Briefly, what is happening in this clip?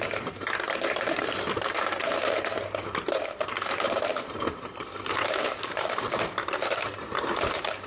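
Cubed ice dropping from a refrigerator door ice dispenser and clattering into a plastic basin: a dense, continuous rattle of cubes hitting plastic and each other, over a low steady hum from the running dispenser.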